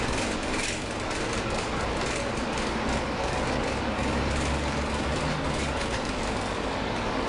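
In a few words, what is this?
bus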